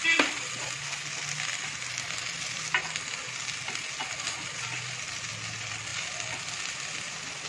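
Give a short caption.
Potato and fresh note shak (amaranth greens) sizzling steadily in oil in a kadai over a gas flame, with a steel spatula stirring the leaves.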